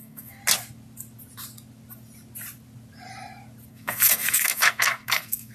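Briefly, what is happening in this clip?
Paper pages of a small booklet turned by hand.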